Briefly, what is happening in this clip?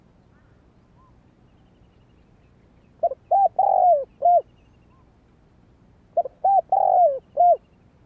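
Spotted dove cooing.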